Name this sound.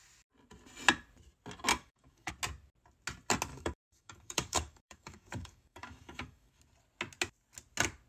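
makeup compacts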